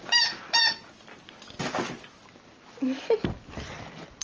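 A dog chewing a squeaky toy: three quick high-pitched squeaks in the first second, then quieter scuffling and a short low sound.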